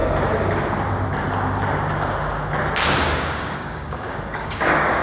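Table tennis rally: the celluloid ball clicking off rubber paddles and the table, with sharper hits a little after two and a half seconds in and near the end that echo in the hall.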